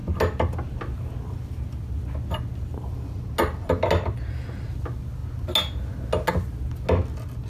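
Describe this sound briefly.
Allen (hex) key clicking against an aluminium AN hose fitting as it is turned and re-seated in short strokes, tightening the fitting onto its hose.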